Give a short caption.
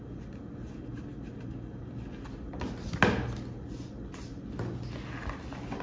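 Handling of a sticker-covered plastic phone case over a table.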